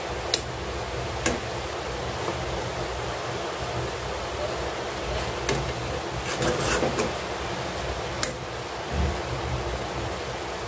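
Steady hiss and low hum, with a few sharp clicks of a cooking spoon against the pan as sweet vermicelli is stirred: single clicks about half a second in and again near the end, and a quick cluster a little past the middle.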